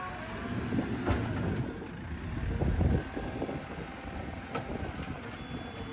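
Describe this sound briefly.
2016 JCB 3CX backhoe loader's four-cylinder diesel engine revving up and down as the machine works its loader bucket into a sand pile and moves about.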